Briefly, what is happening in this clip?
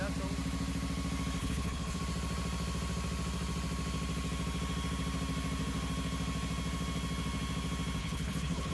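Kawasaki Z300's parallel-twin engine idling steadily while it warms up toward the temperature at which the radiator fan cuts in.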